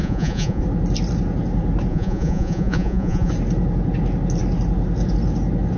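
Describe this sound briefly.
Eating sounds of someone chewing chili cheese fries: wet mouth clicks and smacks scattered throughout, over a steady low hum.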